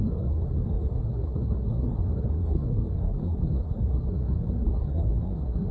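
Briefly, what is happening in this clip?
Spaceship-cockpit ambience: a steady, deep rumbling noise like brown noise, with faint steady high tones above it.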